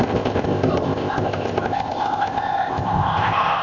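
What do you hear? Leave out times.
Aerial fireworks going off with a dense run of small pops and crackles, over the shouting and chatter of a crowd.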